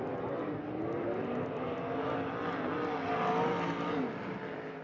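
Sprint car engines running hard on a dirt oval, several at once, their pitch rising and falling as they go through the turns. The sound swells to its loudest about three and a half seconds in, then fades near the end.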